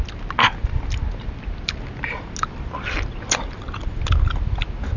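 A man biting into and chewing a peeled mango, close to the microphone: a run of short mouth clicks and chewing sounds, with one sharper click about half a second in.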